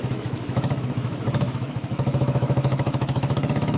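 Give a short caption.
Motorcycle engine running with an even, rapid beat.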